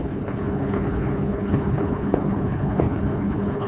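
A man chewing a bite of toasted chocolate Pop-Tart, heard faintly as a few soft clicks of the mouth over a steady low hum.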